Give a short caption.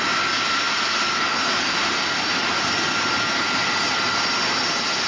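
Boeing 747SP's four jet engines running at taxi power: a loud, steady rush with high whining tones over it.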